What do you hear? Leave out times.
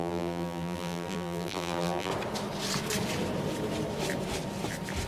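Hands handling watercolour paper and painting tools on a tabletop: light rustling of the paper.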